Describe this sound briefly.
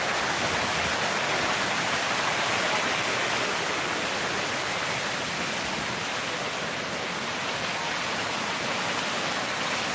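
Mountain river rushing over rocks in whitewater rapids: a steady, unbroken rush of water.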